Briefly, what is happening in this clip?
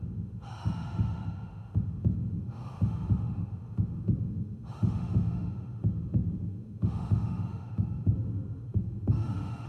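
Suspense underscore.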